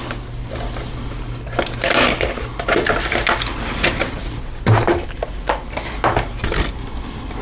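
Cardboard retail box of a Noctua fan and its plastic packaging being handled and opened: scattered rustling and crinkling, with sharper knocks about one and a half seconds in and again about four and a half seconds in.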